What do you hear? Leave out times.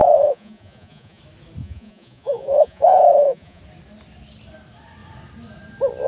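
Spotted dove cooing.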